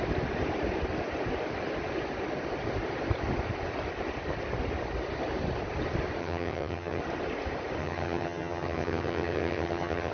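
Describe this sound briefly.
Shallow surf washing over a rocky shoreline shelf and sand: a steady rushing of water, with an uneven low rumble underneath.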